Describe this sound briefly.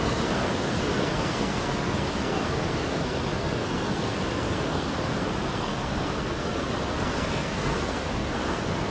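Sea surf: waves breaking and washing up on the shore as a steady rush of noise.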